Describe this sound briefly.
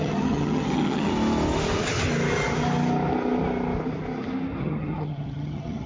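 Rally trucks passing at speed one after another, engines working hard.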